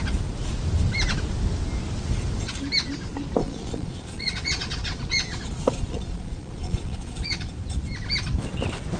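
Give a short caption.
Birds chirping outdoors.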